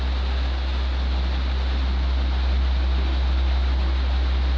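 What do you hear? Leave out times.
Waterfall and rocky mountain stream rushing steadily.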